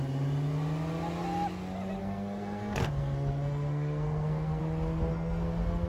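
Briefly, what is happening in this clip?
Car engine heard from inside the cabin: a steady drone while cruising.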